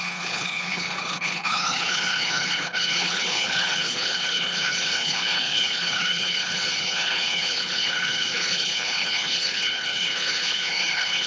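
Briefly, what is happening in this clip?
Makita electric rotary polisher with a polishing pad buffing a solid surface countertop to a gloss, a steady motor whine.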